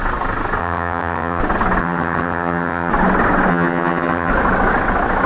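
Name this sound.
tractor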